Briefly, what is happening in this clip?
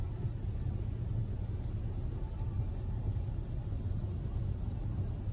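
Car cabin noise while driving on a wet highway in heavy rain.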